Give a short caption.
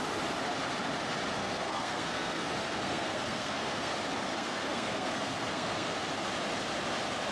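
Kegon Falls, a waterfall almost 100 m tall, plunging into its gorge: a steady, even rush of falling water.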